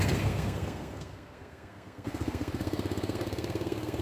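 Street traffic noise, a passing vehicle's low rumble fading away. Then, from about two seconds in, a small engine runs steadily with a fast, even putter, typical of a motorbike idling.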